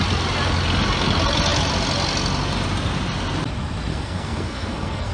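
Steady low rumble of street traffic, mixed with wind buffeting the microphone. The higher hiss thins out suddenly about three and a half seconds in.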